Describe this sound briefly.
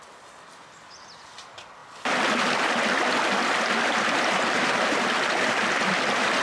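Small mountain stream rushing and splashing over rocks.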